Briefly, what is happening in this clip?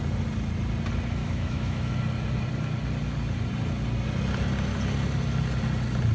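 A pulling tractor's engine running loud.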